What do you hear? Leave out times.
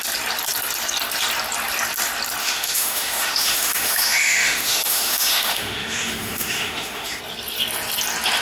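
Chopped onions frying in hot oil in a steel frying pan: a steady sizzle with frequent small crackles.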